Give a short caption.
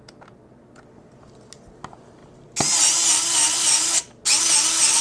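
Small cordless electric screwdriver driving screws back into a plastic battery case. After a few faint handling clicks.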